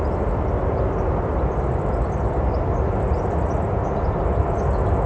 Horní Jiřetín, Czech Republic - Distant mine with grasshoppers
Overlooking the huge Zámek Jezeří brown coal (lignite mine). The sound of a desolated landscape on a warm summer day.